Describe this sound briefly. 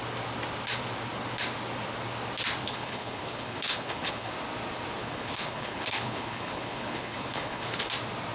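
Citron-crested cockatoo nibbling a food pellet with its beak: sharp, irregular crunching clicks, about a dozen, some coming in quick pairs and threes.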